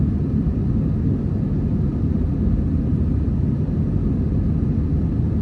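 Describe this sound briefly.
Airbus A320 airliner's IAE V2500 jet engines, a steady low rumble with a faint hum that holds an even level throughout.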